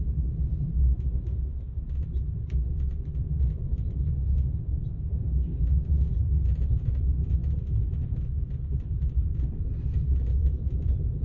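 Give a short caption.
Steady low rumble of an Alfa Pendular Class 4000 tilting electric train running on the line, heard from inside the passenger carriage, with faint clicks and rattles over it.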